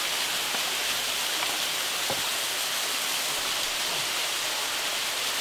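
Steady rushing of a mountain stream spilling over a small waterfall, with a few faint light clicks.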